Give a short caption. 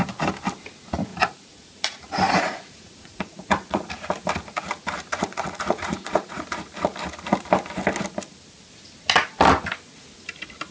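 Screwdriver working screws out of a circuit board in a cast aluminium case, with scratching, ticking and clicks as the board and small parts are handled.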